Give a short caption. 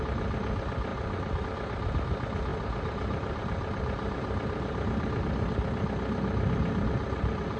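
A machine running steadily, an even engine-like hum with no change in speed.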